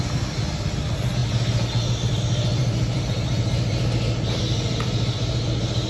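A steady low hum over a faint steady background noise, with a couple of faint light clicks.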